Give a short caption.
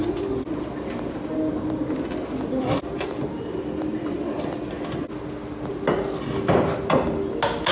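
Metal clinks and knocks of steel brake-shoe clutch parts (shoes, springs and backing plate) being handled and fitted together by hand. A few sparse clicks come first.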